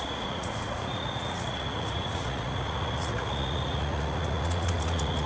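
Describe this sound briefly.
Night insects chirping in a steady, pulsing chorus.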